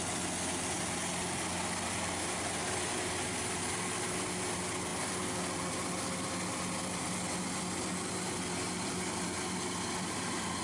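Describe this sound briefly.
Kubota DC-93 combine harvester's diesel engine running steadily under load as the machine cuts and threshes rice, a constant loud mechanical drone with a steady hum.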